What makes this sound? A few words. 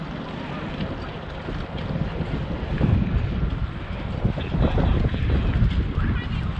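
wind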